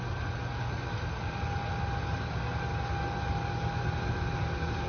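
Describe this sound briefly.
John Deere S770 combine harvesting wheat with its draper header: the engine and machinery run steadily with a whine over the drone, slowly getting louder as the combine comes closer.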